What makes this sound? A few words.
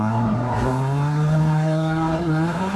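race car engine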